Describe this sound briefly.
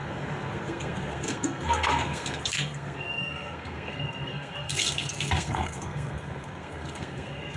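Water splashing as a Labrador puppy is washed by hand.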